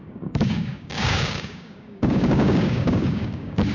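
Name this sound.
fireworks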